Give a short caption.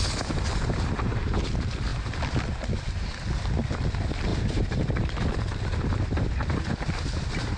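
Wind buffeting the microphone of a camera riding on a mountain bike at speed downhill, over the rumble of tyres on a dry dirt trail, with frequent knocks and rattles as the bike runs over bumps.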